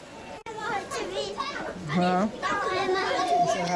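Children's voices: chattering and calling, with one long drawn-out call near the end.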